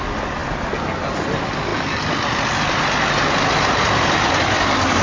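A road vehicle approaching along the street, its engine running and growing steadily louder over the last two seconds as it comes close.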